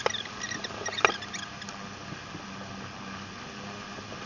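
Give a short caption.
Small crinkling, tapping and rustling sounds of hands handling a roll of hemming tape and fabric on a table, over a steady background hum.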